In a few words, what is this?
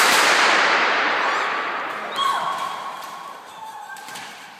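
gunfire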